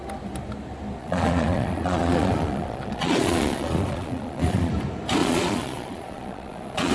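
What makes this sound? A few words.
packing machine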